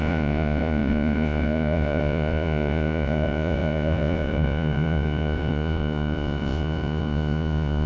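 Interior running sound of a Yokohama Minatomirai Railway Y500-series train with Hitachi IGBT inverter drive: steady wheel and track rumble under several steady high whines and a slowly falling motor whine as the train slows. A single knock about halfway through.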